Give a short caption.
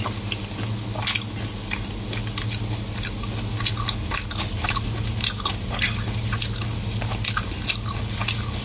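Close-up eating sounds: wet lip smacks, sucking and chewing as chili-oil-coated meat is torn apart by gloved hands and sucked off the bone, with a few louder slurps. A steady low hum runs underneath.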